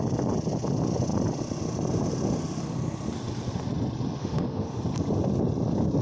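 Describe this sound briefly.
Wind buffeting the microphone over the rumble of moving along a road.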